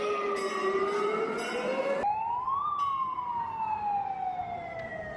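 Wailing fire-engine siren from a mock fire truck, its pitch sweeping slowly down and up. About two seconds in it jumps abruptly, then rises briefly and falls slowly.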